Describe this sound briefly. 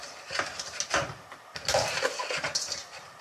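Intermittent kitchen handling sounds: knocks and clinks from a metal colander and rustling of paper towels as sliced yellow squash is pressed and laid out to drain.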